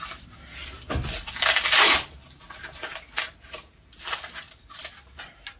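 Hands handling an off-road electric skateboard: a loud, rough scraping rustle about one and a half seconds in, with a dull knock at its start, then scattered light clicks and rubs as the board is moved and turned over.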